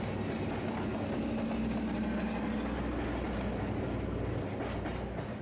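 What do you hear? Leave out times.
Long passenger train's coaches rolling past, wheels clattering on the rails.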